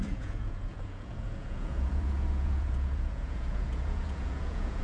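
Car driving slowly: a steady low rumble of engine and road noise that grows stronger about one and a half seconds in, with a few faint clicks near the start.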